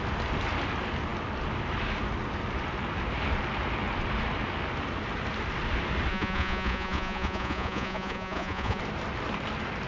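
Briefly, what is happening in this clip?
Steady rain falling on a surface.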